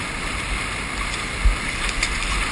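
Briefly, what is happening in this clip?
Steady wash of wind and water noise aboard a sailing Hobie catamaran.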